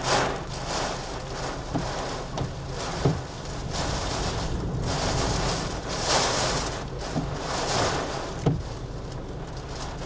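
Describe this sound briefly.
Inside a car driving through heavy rain and wind: a steady low engine and road drone.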